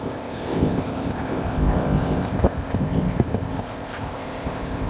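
Siemens ULF low-floor tram passing at close range, its wheels rumbling and clattering on the rails with a faint high squeal from the wheels on the curved track.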